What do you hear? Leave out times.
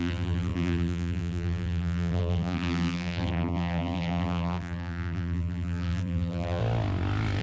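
Off-road vehicle engine being ridden hard.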